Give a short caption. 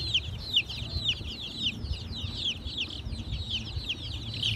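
A baby chick peeping rapidly and without a break, high, short, falling chirps: distress calls of a live chick caught in a constricting green anaconda's coils.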